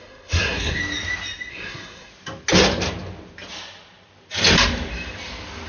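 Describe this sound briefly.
1976 Valmet-Schlieren traction elevator.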